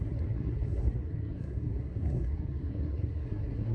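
Steady low rumble of a moving car heard from inside the cabin: road and tyre noise with the engine underneath.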